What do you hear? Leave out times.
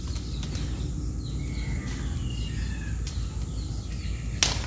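Fresh green leafy branches rustling as they are stuffed into a cinder-block rocket stove.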